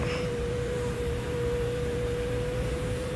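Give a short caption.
A faint, steady tone held at one pitch.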